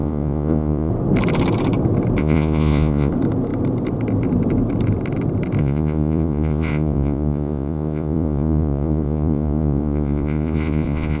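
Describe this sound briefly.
Cabin noise of a Nissan Dayz turbo kei car on the move, its 660 cc three-cylinder turbo engine and tyres giving a steady low rumble.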